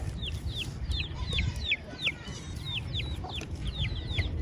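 Birds peeping continuously: short high-pitched notes, each falling in pitch, about three or four a second, in the manner of young poultry. A low rumbling noise runs underneath.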